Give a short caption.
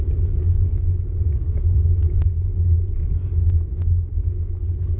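Heavy wind buffeting on a moving camera's microphone, a steady low rumble, mixed with bike tyres rolling over a muddy, leaf-covered trail.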